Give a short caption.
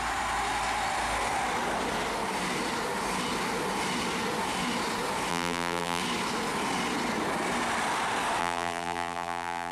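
A diesel train passing through the station.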